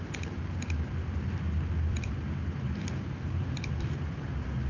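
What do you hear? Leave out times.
Computer mouse clicks, about eight at irregular intervals, over a steady low hum.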